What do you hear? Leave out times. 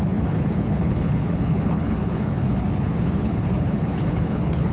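Steady cabin drone of a Boeing 747-400 in cruise, engine and airflow noise heard from inside the economy cabin, deepest and strongest in the low range.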